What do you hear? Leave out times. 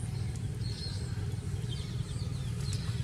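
A steady low hum, like a motor or engine running.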